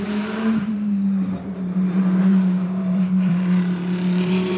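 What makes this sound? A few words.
race car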